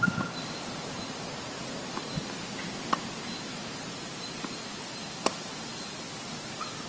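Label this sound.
tennis racket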